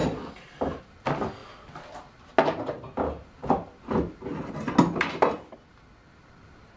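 Sharp metallic knocks and clanks of a steel bar clamp being loosened and a knife blade being lifted off a wooden workbench, about a dozen hits in quick, uneven succession that stop near the end.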